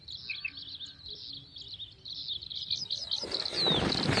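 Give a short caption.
Many small birds chirping at once, a dense stream of high chirps throughout.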